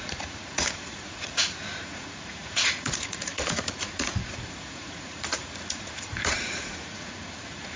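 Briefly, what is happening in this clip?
Computer keyboard keys clicking in short, scattered runs of keystrokes as text is typed.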